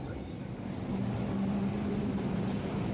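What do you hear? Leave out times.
Hong Kong Light Rail Phase 1 light rail vehicle running on the track.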